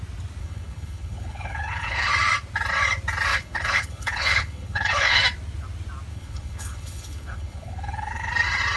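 A junglefowl rooster crowing: a long, broken crow that starts about a second in, then a second crow that rises in pitch near the end.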